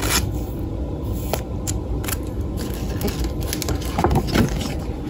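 Thin clear plastic card sleeve crinkling and rustling in the hands as a trading card is worked into it. It comes as a few brief soft rustles and clicks, one group at the start and the clearest cluster about four seconds in.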